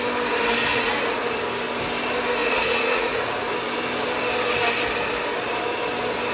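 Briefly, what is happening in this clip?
Canister vacuum cleaner running, its motor whining steadily.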